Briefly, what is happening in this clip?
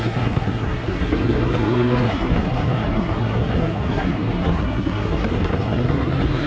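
Motorcycle engine running at highway speed under heavy wind noise on the microphone.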